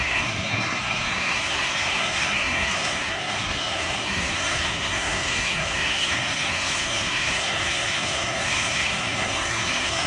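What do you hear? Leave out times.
Airbus A320 jet engines running at taxi power.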